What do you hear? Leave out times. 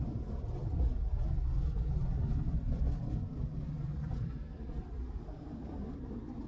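A vehicle driving along a rough dirt road, heard from inside.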